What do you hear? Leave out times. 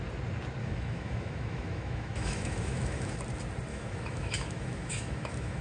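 Mango pachadi bubbling in a pan over a steady low hum.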